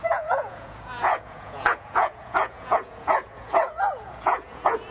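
A dog barking in a rapid, even string, about two to three barks a second, with a couple of drawn-out yelping barks that bend up and down in pitch.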